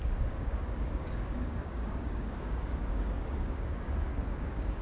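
A spinning rod being cast: one quick, high swish of the rod and line right at the start, over a steady low rumble of town traffic.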